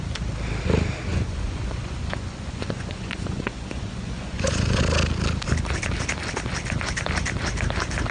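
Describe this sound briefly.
Domestic cat purring close to the microphone, a steady low rumble.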